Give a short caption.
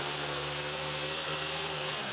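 Two-stroke petrol stick edger running near full throttle as its edger blade cuts along a sidewalk edge. Several times the engine drops back briefly and revs up again.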